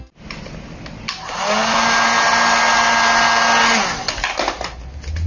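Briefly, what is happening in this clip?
Electric heat gun running over vinyl wrap film.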